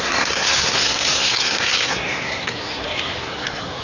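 A bicycle passing close by, a high hiss with rapid fine clicks that fades after about two seconds. Then a few short bird chirps.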